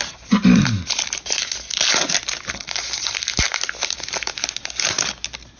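Wrapper of a 2019 Topps Allen & Ginter trading-card pack crinkling and tearing as the pack is pulled from the box and ripped open, with a brief low voice sound about half a second in and a single sharp click midway; the handling quietens near the end.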